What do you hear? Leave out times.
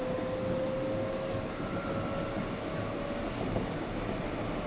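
JR West 221 series electric train running.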